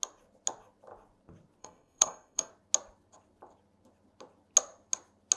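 Ceramic mortar and pestle grinding a thick aluminium-powder thermal paste, the pestle clinking against the bowl. About ten sharp, ringing clicks come at an uneven pace.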